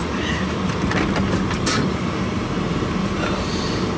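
Car heater blower turned up to full, a steady rushing hiss with a low hum filling the cabin.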